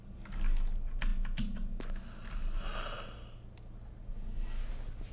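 Computer keyboard keys and mouse clicks tapping in scattered runs, with a short soft hiss around the middle.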